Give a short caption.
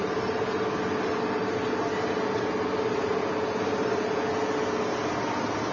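Automatic knife grinding machine running steadily: an even rushing noise with a constant hum-like tone over it.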